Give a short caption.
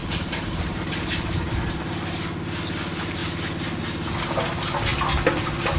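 A motor running steadily with an even hum, with faint scattered clicks over it.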